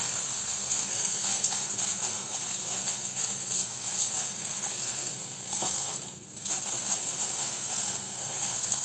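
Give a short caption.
Crinkling of disposable plastic food-prep gloves and plastic film, with scattered light taps and rustles as sushi rice is scooped from a bowl and pressed onto a nori sheet on a bamboo rolling mat, over a steady faint hiss.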